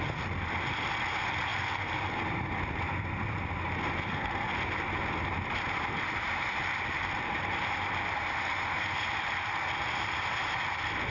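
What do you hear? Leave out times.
Loud, steady rush of freefall airflow buffeting a GoPro action camera's microphone.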